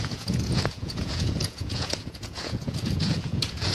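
Footsteps crunching and rustling through deep dry fallen leaves at a steady walking pace, about two steps a second.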